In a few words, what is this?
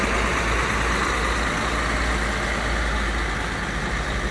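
lorry engine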